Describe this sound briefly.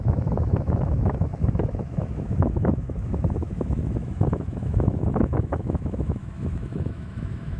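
Straight-piped 4.7-litre V8 of a 2005 Dodge Ram pickup idling with a steady low rumble, with irregular gusts of wind buffeting the microphone.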